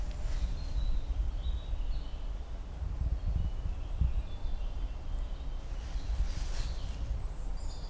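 Small woodland birds singing, short high whistled notes scattered through, over a steady low rumble. A couple of footsteps on the forest path come about five and a half to six and a half seconds in.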